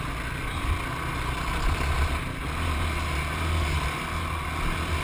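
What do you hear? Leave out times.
ATV (quad) engine running steadily while the quad rides over a rough dirt trail.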